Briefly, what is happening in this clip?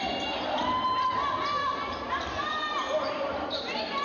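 Echoing gym sound of a basketball game in play: a basketball bouncing on the hardwood court, with shouting voices calling out over a steady crowd background.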